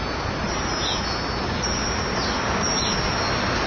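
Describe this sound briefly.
Wind chimes ringing: high, overlapping tones struck at irregular moments, over a steady noise.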